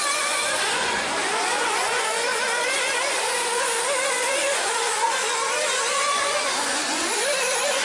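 Several 1/8-scale nitro RC buggy engines running at high revs together. Their overlapping pitches keep rising and falling as the cars accelerate and brake around the track.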